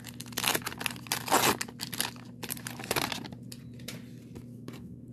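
Wax-paper wrapper of a 1990 Donruss baseball card pack crinkling and tearing as it is opened and the cards are pulled out. The crackling stops about two and a half seconds in, leaving only a few faint rustles.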